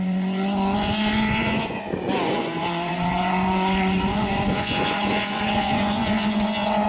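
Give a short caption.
Peugeot 205 GTI rally car's four-cylinder engine pulling hard under full acceleration as the car drives away.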